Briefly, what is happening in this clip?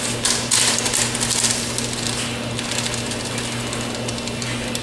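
Small paper packets of active dry yeast crinkling as they are torn open and shaken out over a mixing bowl.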